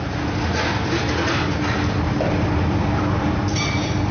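Steady low kitchen hum, with a metal spoon clinking once against a stainless steel bowl near the end.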